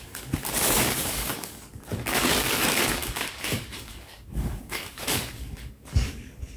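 Cloth rustling in long swishes as a woven suit fabric is unfolded and shaken out, with a short thump near the end.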